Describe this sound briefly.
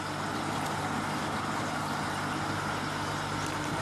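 Steady low electrical hum with an even hiss, like running equipment.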